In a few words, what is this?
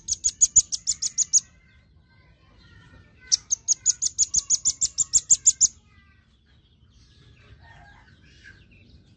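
nuthatch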